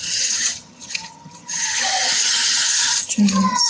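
Felt-tip marker drawn across brown pattern paper in two strokes, a short one and then a longer one of about a second and a half, followed by a voice near the end.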